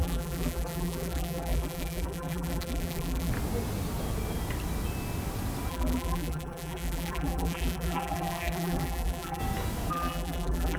carillon in the distance
the city, the country & me: july 27, 2012